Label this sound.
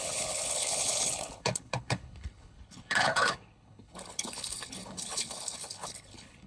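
pouring lentils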